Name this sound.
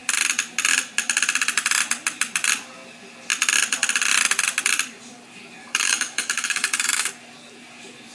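toy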